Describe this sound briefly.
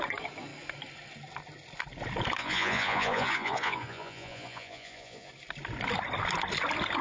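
Scuba diver breathing through a regulator underwater.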